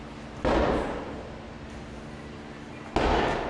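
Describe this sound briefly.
Rotational medicine ball slams.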